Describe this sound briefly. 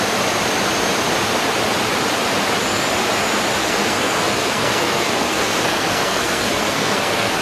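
Waterfall.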